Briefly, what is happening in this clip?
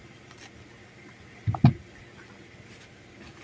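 Handling noise.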